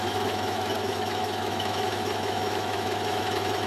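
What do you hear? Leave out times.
Milling machine spindle running with a freshly reground end mill taking a light climb-milling cut in aluminium.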